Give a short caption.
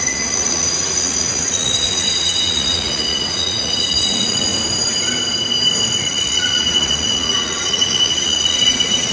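New York subway 6 train R62A cars rolling around the tight curve of the City Hall loop, their steel wheels squealing on the rails, the squeal caused by the sharp curve. Several high, steady squeal tones sound at once and shift in pitch as different wheels take them up, over a low rumble of the running gear.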